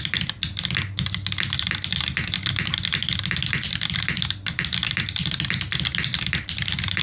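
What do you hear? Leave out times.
Continuous fast typing on a top-mounted mechanical keyboard with linear Cherry MX Black switches, diamond-polished and lubed, in an aluminium plate with no dampening, under GMK keycaps. Keystrokes run densely.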